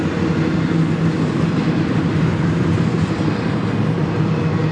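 Double-stack intermodal freight cars rolling past: a loud, steady rumble of steel wheels on rail, with a steady low hum under it.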